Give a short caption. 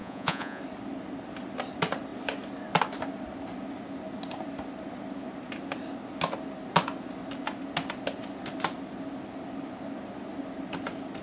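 Typing on a computer keyboard: irregular key clicks, often in quick clusters of two or three, over a steady low hum.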